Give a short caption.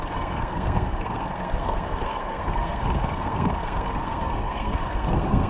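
Wind rumbling on a bicycle-mounted GoPro's microphone while riding along a road.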